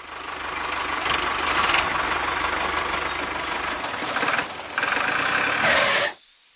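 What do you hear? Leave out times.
A loud, steady engine-like running sound for the red toy tractor.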